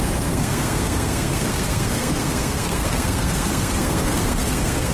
Sunday noon, snow has gone, wind from south-west moves branches and dry leaves of my poplar trees.
(SD702, DPA4060)